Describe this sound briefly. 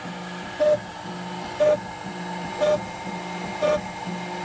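CNC router spindle running steadily with a high whine while its small end mill cuts a honeycomb of pockets into a wooden board.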